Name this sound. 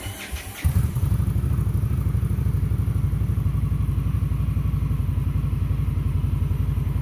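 motorcycle engine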